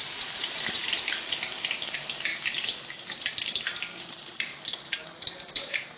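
Battered, tuna-stuffed eggplant frying in hot oil in a wok, just dropped in: a dense sizzle full of sharp crackling pops, slowly easing toward the end.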